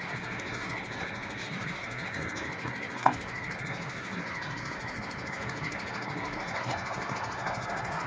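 Wheel loader's diesel engine idling steadily, with a single sharp clank a little over three seconds in.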